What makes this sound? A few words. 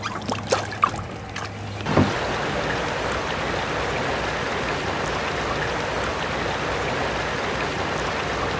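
river water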